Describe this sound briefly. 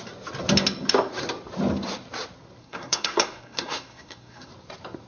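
Ratchet head of a torque wrench clicking in runs of quick strokes as the wheel hub assembly's mounting bolts are turned down and torqued.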